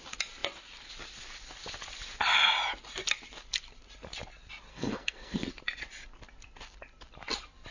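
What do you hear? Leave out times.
Gulping and swallowing as a woman drinks from a tipped-up bowl held to her mouth.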